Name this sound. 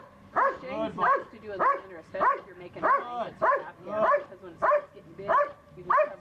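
dog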